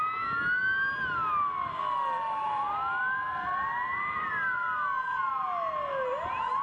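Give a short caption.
Several police car sirens wailing at once, their rising and falling tones overlapping over a steady tone.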